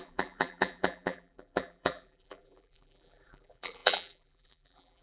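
A quick run of about ten sharp metallic clicks as a hand tool works at the round cover on a Kawasaki KL250's cylinder head, then one louder clatter about three and a half seconds in.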